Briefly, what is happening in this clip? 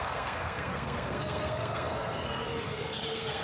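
Basketball game in a large indoor hall: a ball bouncing repeatedly on the hardwood court as players dribble, with voices of players and spectators echoing throughout.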